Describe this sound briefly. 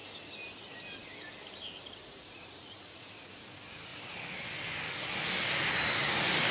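Birds chirping faintly.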